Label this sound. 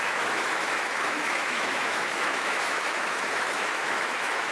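applause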